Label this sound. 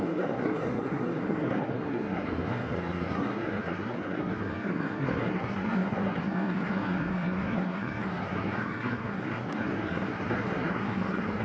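semi truck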